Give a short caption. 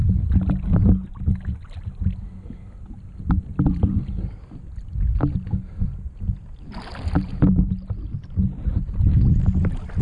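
Lake water splashing and sloshing against a stand-up jet ski's hull as a rider in the water grabs the ski and climbs back aboard, with irregular knocks and bumps. The level rises and falls unevenly throughout.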